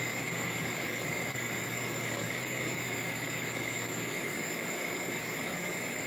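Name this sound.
blender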